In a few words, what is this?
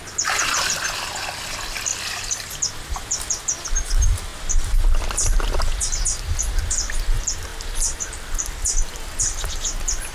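pouring water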